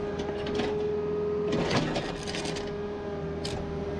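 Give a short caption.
Takeuchi mini excavator digging a trench in rocky soil: the engine and hydraulics run steadily under load with a constant whine, and the steel bucket clanks and scrapes against rock and dirt many times over.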